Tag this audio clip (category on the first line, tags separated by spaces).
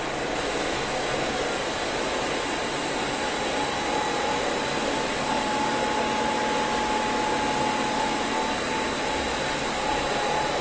Soundscapes > Indoors
pumping engine Industry factory machinary field-recording pumps background machine station